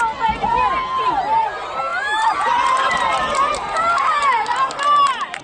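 Crowd of spectators at a football game shouting and cheering, many high-pitched voices at once, dying down near the end.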